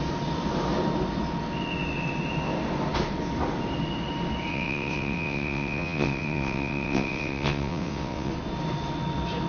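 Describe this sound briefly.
Train running on rails: a steady rumble with a constant whine.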